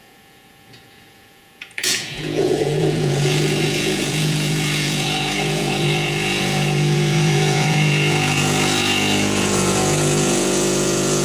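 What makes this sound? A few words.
espresso machine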